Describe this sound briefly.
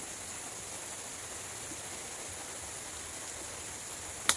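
Steady hiss of outdoor night ambience.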